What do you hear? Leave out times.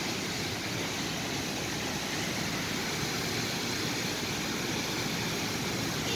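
Traffic driving through floodwater in the rain: a steady rush of water and tyre spray.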